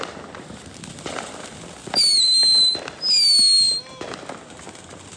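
Fireworks: two loud, high whistles, each under a second long and falling slightly in pitch, about two seconds in. A ground fountain firework is spraying sparks, and scattered firecracker pops sound throughout.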